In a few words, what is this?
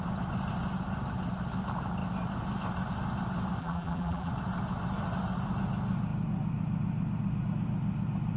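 vehicle engine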